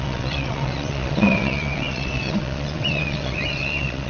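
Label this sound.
bird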